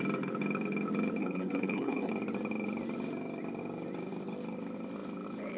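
A motor vehicle engine running close by, with a steady rumble and a faint whine above it that slowly fade away.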